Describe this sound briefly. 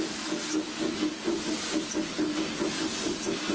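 Loud, steady steam hiss in the cab of an oil-fired Shay locomotive.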